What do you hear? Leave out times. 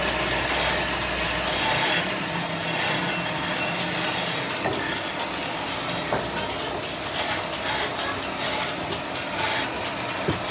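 Wood lathe running with a hand chisel scraping and cutting a spinning wooden cot leg.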